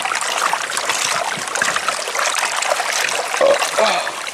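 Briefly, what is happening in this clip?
Lake water trickling and splashing against a small boat's hull as the boat moves slowly along, a steady watery hiss with small irregular splashes.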